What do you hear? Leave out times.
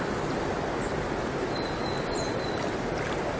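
Steady low rushing outdoor noise of a mountain stream and breeze on the microphone, with a few faint, short, high thin tones.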